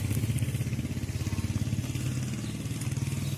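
A small engine running steadily with a low, fast beat, dying away a little before the end.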